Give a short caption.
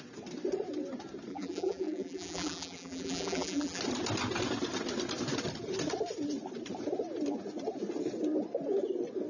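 Several domestic high-flyer pigeons cooing, a dense, continuous overlap of low coos.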